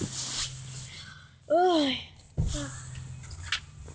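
Rustling and rubbing as a phone microphone brushes against hair and a fur-trimmed hood, over a faint steady low hum. About two seconds in comes a short drawn-out vocal exclamation, and near the end a sharp click.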